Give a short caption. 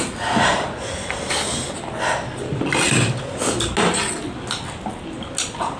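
Forks clinking and scraping on plates of noodles, with a few sharp clicks, mixed with sniffing and hard breathing from eating fiery-hot instant noodles.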